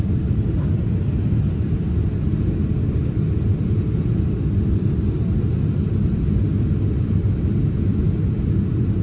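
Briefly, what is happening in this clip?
Steady low rumble of engines and airflow heard inside the cabin of a Boeing 787-9 airliner in flight.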